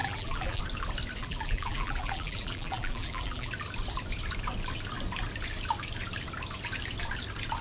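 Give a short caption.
Water dripping from a leaking tap into a concrete sink: faint, scattered small drips over a steady low rumble.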